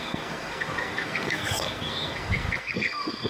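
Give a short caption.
Night insects, crickets, chirping in a steady repeating pulse over a faint background hiss.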